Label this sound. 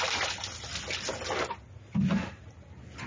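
water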